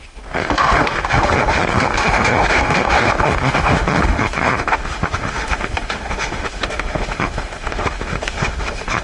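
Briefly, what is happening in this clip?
Handling noise on a camera strapped to a Siberian Husky: dense clicks, scrapes and rustling from the mount and the dog's fur rubbing as it walks and sniffs over dry forest leaf litter.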